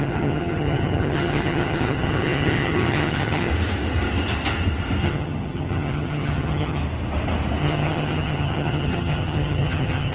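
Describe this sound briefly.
New York City Subway train pulling in close past the platform on an elevated track: its motor whine rises in pitch as the rumble of wheels on rail builds to a loud, steady roar.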